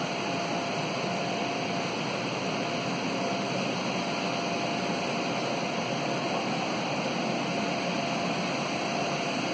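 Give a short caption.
Electric air blowers running steadily: an even rushing hum with a constant mid-pitched whine.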